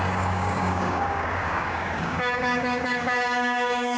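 Convoy traffic rushing past on a highway, with engine hum and tyre noise. About halfway through, a vehicle horn starts blowing and holds a steady note.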